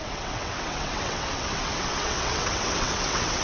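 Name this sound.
stream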